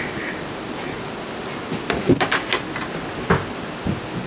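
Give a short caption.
Light clicks and taps from a cat's paws and claws and a wand toy knocking on a lacquered piano lid as the cat plays.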